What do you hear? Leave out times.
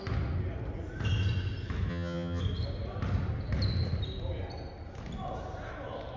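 Basketball game in a large gym: a basketball bouncing and hitting on a hardwood floor and backboard with sharp echoing bangs.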